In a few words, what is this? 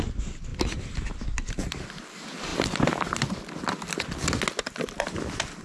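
pouring water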